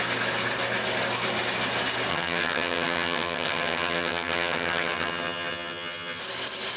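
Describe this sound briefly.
Wood lathe running with a steady motor hum while a hand-held turning tool cuts the spinning wood spindle, a continuous hiss of shavings.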